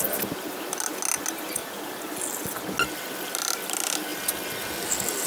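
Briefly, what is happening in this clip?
Hand trowel scraping along the cement-rendered edge of a concrete tank as the render is finished off.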